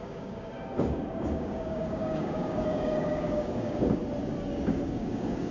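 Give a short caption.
Meitetsu 3500 series electric train pulling away from the platform, with a steady whining tone that sags slightly in pitch over the rumble of the train getting under way. There are a few knocks as it moves off. The whine is an unexplained abnormal noise that the uploader cannot identify.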